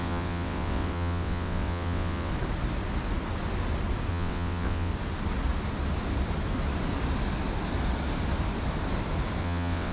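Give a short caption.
Steady rush of the Youghiogheny River pouring over Ohiopyle's Main Falls, an even whitewater noise without a break.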